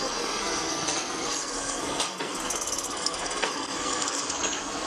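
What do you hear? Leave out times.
Pillar drill press boring a twist drill into a steel truck kingpin under a trickle of coolant: steady machine-and-cutting noise with scattered short clicks of chips breaking.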